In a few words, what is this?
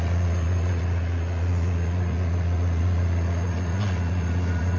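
bulldozer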